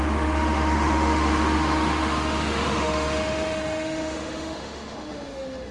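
Farm tractor's diesel engine running steadily as it drives past close by, hauling a trolley loaded with sand. The sound fades about four and a half seconds in as the tractor pulls away, and its note drops slightly.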